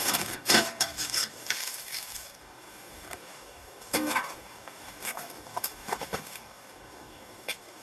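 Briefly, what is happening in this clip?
Split firewood being handled and loaded into a metal barrel stove: an irregular series of wooden knocks and clunks as logs strike each other and the stove.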